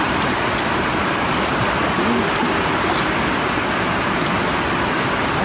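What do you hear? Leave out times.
Steady rush of falling and flowing water, with faint distant voices now and then.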